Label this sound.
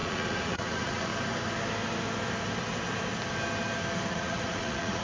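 fire truck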